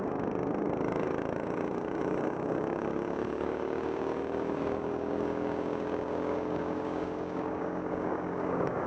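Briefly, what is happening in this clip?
Go-kart engine under load, its pitch climbing and falling again and again as the kart accelerates out of corners and slows into them, over a steady rumble of tyres and wind.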